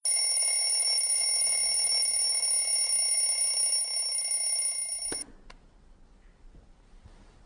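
Telephone ringing: one loud, steady ring that starts suddenly and cuts off abruptly with a click about five seconds in.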